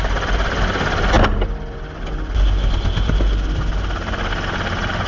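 Helicopter in flight, a steady low rotor and engine drone with wind noise. A single loud shot from the gun about a second in.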